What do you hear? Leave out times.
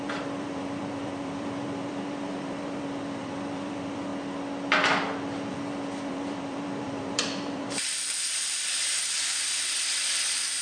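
Plasma cutter cutting the steel frame rail to enlarge a hole.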